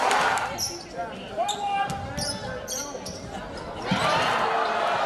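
Basketball game sounds in a gym: the ball bouncing and knocking, over crowd voices that grow louder about four seconds in.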